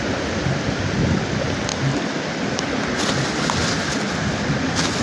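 A clear plastic bag being handled, crinkling in short crisp crackles from a little past halfway, over a steady rushing background noise, with a couple of small clicks.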